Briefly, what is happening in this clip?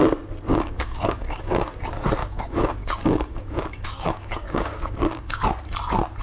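A person biting and chewing blue-coloured ice, a continuous run of crunches and cracks.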